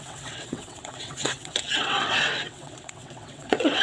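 Rice being stirred with a spatula in a metal pot: scraping and rustling against the pot in two spells, a longer one about one and a half seconds in and a short one near the end, over a steady low hum.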